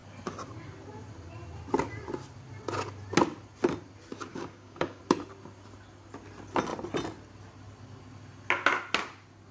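Hard plastic knocks and clicks as the removable inner tray of a toolbox-style power station case is handled and lifted out: about a dozen short knocks in small groups, the loudest near the end.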